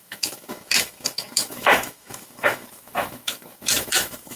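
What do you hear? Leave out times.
Scattered small clicks and scrapes of a wire and screw terminal being worked on a light switch by hand, as a hooked wire is fitted onto a side terminal screw.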